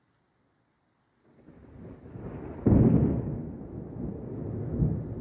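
Thunder: after a silent start, a low rumble builds about a second in and breaks into a loud, sharp clap about two and a half seconds in. It then rolls on, with a smaller second crack about two seconds later.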